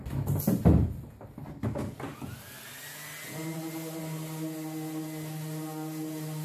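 Random orbital sander with a vacuum hose attached, sanding cured epoxy with 80-grit paper. A few knocks and handling sounds come first; about two seconds in, a motor spins up with a rising whine and then runs as a steady hum.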